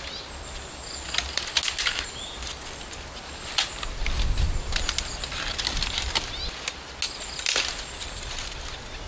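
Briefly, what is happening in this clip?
Dry sticks and twigs snapped by hand: a run of sharp cracks at irregular intervals, with rustling as branches are dragged from a brush pile.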